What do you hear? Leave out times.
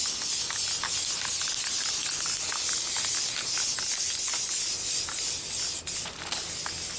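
Aerosol spray-paint can hissing as graffiti lines are painted.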